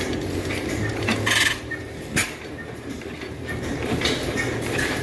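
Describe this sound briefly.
Antique stationary gas engine running.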